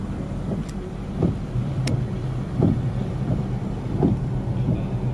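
Vehicle engine running with a steady low hum, and a short low thump about every one and a half seconds.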